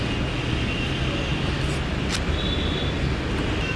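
Steady low rumble of distant city traffic, with a couple of light clicks from cardboard and paper packaging being handled about halfway through.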